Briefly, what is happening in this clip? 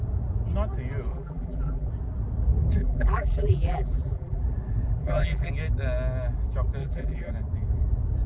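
Steady low rumble of a car on the road, heard from inside the cabin.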